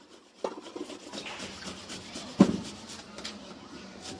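Knife slicing an onion on a chopping board: soft cutting and rubbing strokes with a few knocks of the blade on the board, the loudest about two and a half seconds in.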